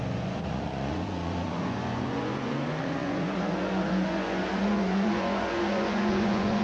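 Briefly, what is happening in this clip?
Supercharged two-wheel-drive pulling truck's engine at full throttle, hauling the weight-transfer sled.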